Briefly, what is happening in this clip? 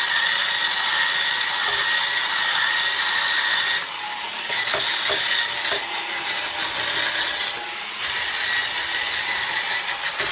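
Hurricane Spin Scrubber's electric motor running with a steady whine as its spinning brush head scrubs a ceramic sink and tap. The sound dips briefly a few times.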